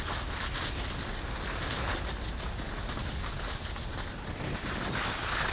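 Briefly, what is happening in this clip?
Heavy wind rushing over the microphone of a skier travelling fast downhill, mixed with the hiss and scrape of skis running on packed snow. The rush wavers in loudness, dipping briefly a few times.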